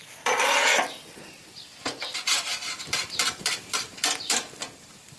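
Metal spatula scraping and tapping on the steel plate of a Blackstone tabletop flat-top griddle as French toast is flipped and pushed along. There is one longer loud scrape about half a second in, then a quick run of clicks and scrapes between about two and four and a half seconds.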